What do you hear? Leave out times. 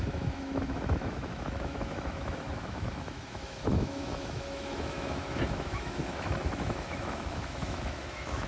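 Hitachi tracked hydraulic excavator's diesel engine running steadily under load while digging dry soil, with several sharp knocks and clanks from the bucket and boom.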